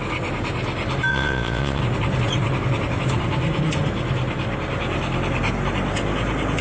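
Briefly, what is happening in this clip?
Dog panting quickly.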